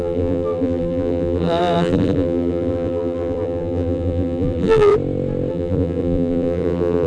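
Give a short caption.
Motor scooter engine running at a steady cruise, a constant low drone.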